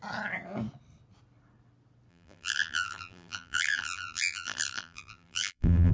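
A dog's squeaky plush toy squeaked over and over as a pug chews on it: a rapid run of short, high squeaks in the second half. Wind buffets the microphone near the end.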